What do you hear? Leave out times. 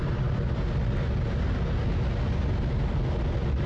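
J-2X hydrogen-oxygen rocket engine firing in a ground test: a loud, steady, unbroken roar.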